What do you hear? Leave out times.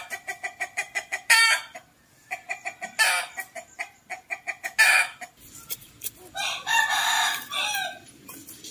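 Chickens clucking in repeated runs of fast clucks.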